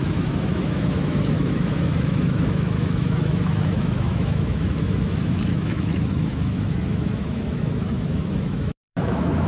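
Steady outdoor background hum and hiss with no animal calls. It cuts out completely for a moment about eight and a half seconds in.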